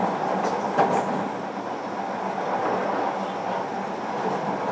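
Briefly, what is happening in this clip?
JR Kyushu 305 series electric train running along the track, heard from inside its motor car MoHa 305-1: a steady rumble of wheels and running gear with a faint steady hum, broken by a few clacks.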